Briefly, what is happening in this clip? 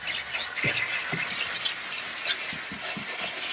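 Steam cleaner wand with a brush tip blasting steam into a car's engine bay: a steady, high hiss with many short crackles and spits running through it.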